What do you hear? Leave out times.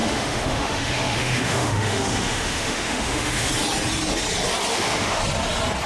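Road traffic: cars passing on a city street, their tyre and engine noise swelling and fading several times.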